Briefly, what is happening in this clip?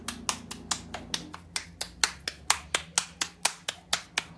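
Hands patting a ball of corn masa between the palms to shape it into a thick round.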